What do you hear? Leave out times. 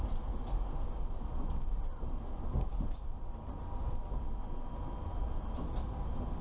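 Running noise inside the cab of a U 52600 Citadis Dualis tram-train as it rolls over points and rail joints: a steady low rumble with frequent short clicks from the wheels.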